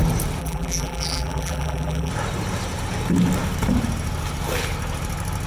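Dump truck engine running steadily while its raised bed tips off a load of cedar logs. Two heavy thuds come about three and a half seconds in and again half a second later, as logs drop onto the pavement.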